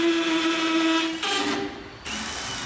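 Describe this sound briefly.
Cordless drill turning a 24-inch auger bit as it bores a hole: two short trigger blips.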